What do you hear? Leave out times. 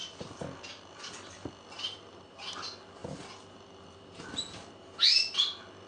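A small bird chirping repeatedly: short high chirps at irregular intervals.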